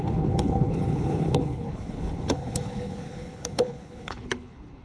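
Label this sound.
vehicle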